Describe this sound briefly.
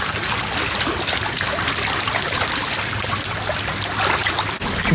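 Shallow floodwater trickling and running, with a few louder splashes as a dog wades through it.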